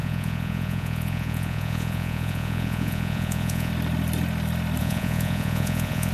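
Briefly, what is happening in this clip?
Kubota L2501 compact tractor's three-cylinder diesel engine running steadily, getting gradually louder as the tractor drives closer.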